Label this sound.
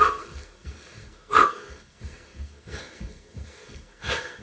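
breathing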